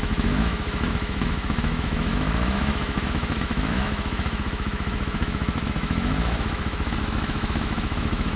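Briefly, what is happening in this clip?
Trials motorcycle engine idling steadily.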